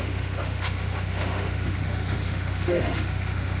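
A nearby 4x4 engine idling steadily, a low even hum, with brief voices over it.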